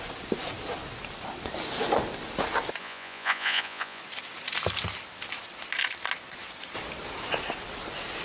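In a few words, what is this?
scraping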